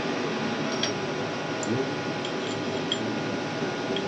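Light metallic clinks of steel and aluminum being handled at a milling machine's vise, a few separate clicks over a steady machine hum.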